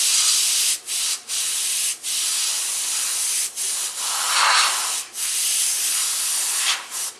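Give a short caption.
Airbrush hissing as it sprays paint in short touch-up passes.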